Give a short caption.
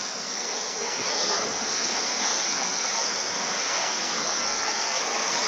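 Hurricane-driven storm surf breaking and washing over a rocky shore.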